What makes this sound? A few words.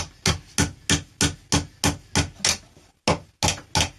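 hammer on anvil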